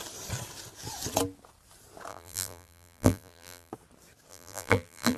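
Handling noises as a heavy submersible pump motor is slid out of its packing tube and stood upright: rustling at first, then a few sharp knocks, the clearest about three seconds in and near five seconds.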